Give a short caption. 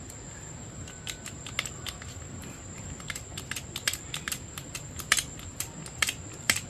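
Hand-pumped hydraulic bottle jack being worked with its lever bar to lift a timber house beam.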